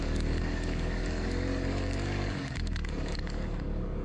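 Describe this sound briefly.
Motorcycle engine running on the move, its pitch rising and falling with the throttle.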